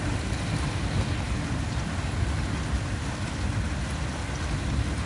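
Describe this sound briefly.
Steady rain during a thunderstorm, with a continuous low rumble of thunder underneath.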